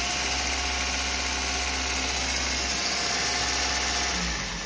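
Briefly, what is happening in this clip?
Suzuki New Carry's rebuilt four-cylinder petrol engine revved repeatedly from idle.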